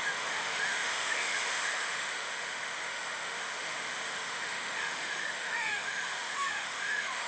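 Sea waves washing onto a beach, a steady rush of surf, with short high chirps recurring over it.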